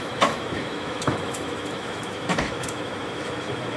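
A few sharp clicks and knocks from a push-bar exit door being handled and pushed shut. The sharpest click comes about half a second in, and a heavier thud about two and a half seconds in as the door closes.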